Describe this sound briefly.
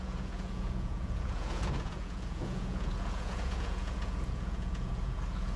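Sailing yacht's engine running steadily while motoring into the swell, with surges of wind and rushing water against the hull several times.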